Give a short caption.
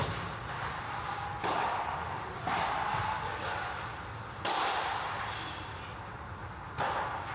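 Padel rallies.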